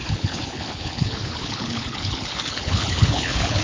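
Water running steadily from a garden hose onto the soil, a soft trickling hiss, with a few soft low thumps near the end.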